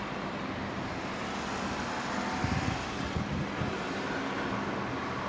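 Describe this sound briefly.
Honda CB1100's air-cooled inline-four idling steadily through a Yoshimura Cyclone titanium exhaust, heard close to the muffler.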